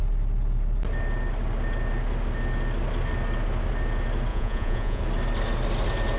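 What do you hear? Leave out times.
Heavy diesel truck engines running.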